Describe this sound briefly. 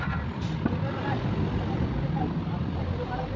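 Diesel truck engine running steadily.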